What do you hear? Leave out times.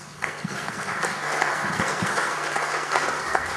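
Audience applauding.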